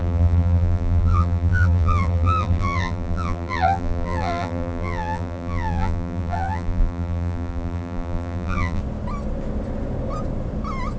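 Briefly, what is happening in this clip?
Schnauzer puppy whimpering.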